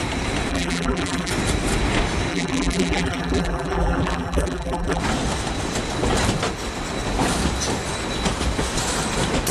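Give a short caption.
Narrow-gauge steam train rolling along, heard from on board: wheels clattering over the rails with a thin, steady wheel squeal.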